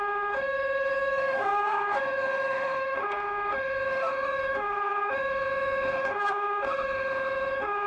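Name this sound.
siren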